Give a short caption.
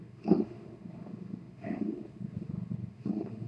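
Domestic cat purring steadily, close to the microphone, with a few short knocks.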